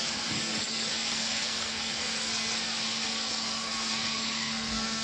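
A machine running steadily, with a constant low hum under an even hiss.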